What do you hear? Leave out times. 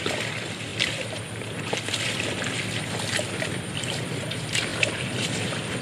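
Water buffalo grazing in shallow floodwater: grass tearing and crunching with small splashing steps in wet ground.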